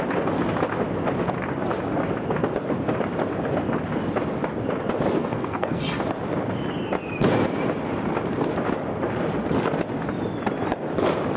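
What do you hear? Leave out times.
Many fireworks and firecrackers going off at once in a dense, unbroken crackle and banging.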